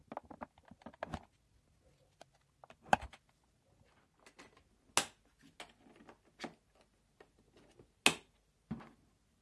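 Hands handling a hard plastic winter fishing box (Eclipse Ice Fishbox): scattered plastic clicks, taps and knocks from its lid and fittings, with several sharper clicks, the loudest about two-thirds of the way in.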